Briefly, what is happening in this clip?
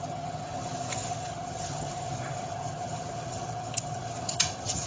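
An HTC Desire 500 smartphone being lifted out of its plastic packaging tray, handled and set down: soft plastic rustling with a few light clicks and taps scattered through, over a steady faint background hum.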